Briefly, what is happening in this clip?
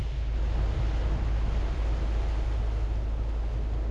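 Strong wind buffeting the microphone.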